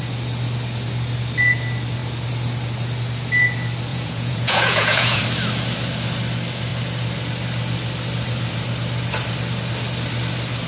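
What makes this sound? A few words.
car engine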